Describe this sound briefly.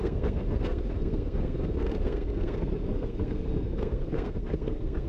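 Steady wind buffeting the microphone on a Honda ADV 150 scooter riding at road speed, with the scooter's running noise underneath.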